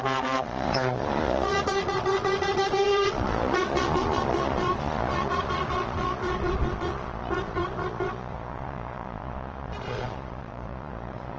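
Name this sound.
truck horn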